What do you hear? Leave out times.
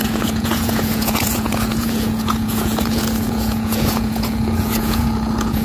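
Paper food wrapper crinkling and rustling as it is unfolded by hand.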